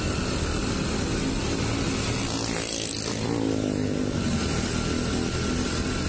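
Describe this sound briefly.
Small motorcycles running through city traffic, with wind and road noise on the microphone.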